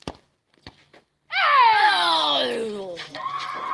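A football struck in a free kick, a single sharp thud, with a fainter knock under a second later. Then comes a loud, long shout that falls steadily in pitch, the players reacting to the shot being saved, and a shorter held cry near the end.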